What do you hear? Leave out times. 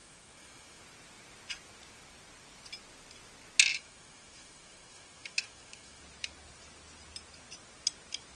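Irregular clicks and light taps of plastic and metal parts being handled as a paper feed clutch is fitted onto its shaft inside a Ricoh MP 4000-series copier and a metal bracket is picked up.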